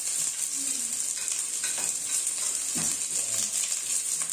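Sliced onions sizzling in hot oil in a skillet, a steady hiss, with a few clinks and scrapes of a spatula against the pan, about two and three seconds in and near the end. The sizzle is the sign that the oil is hot enough for the onions to fry well.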